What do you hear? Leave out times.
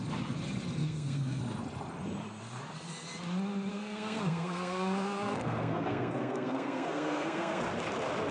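Rally cars, among them a Mitsubishi Lancer Evolution X and a Peugeot 208, driven flat out on a stage. The engines rev hard and drop sharply at each gear change, over and over, as successive cars pass.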